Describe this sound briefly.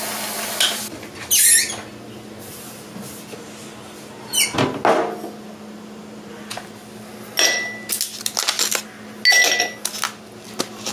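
Kitchen sounds of making iced tea: a run of clinks and knocks from dishes and utensils.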